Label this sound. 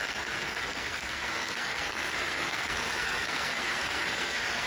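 rain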